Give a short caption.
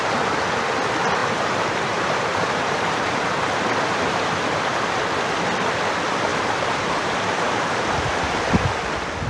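Mountain creek running fast over rocks and fallen logs.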